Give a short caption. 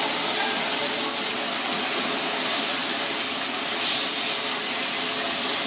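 Parrotfish fillets sizzling steadily in hot oil in a frying pan.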